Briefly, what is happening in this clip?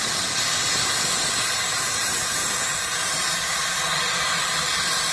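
Gas torch flame hissing steadily as it heats platinum to white heat in a melting dish.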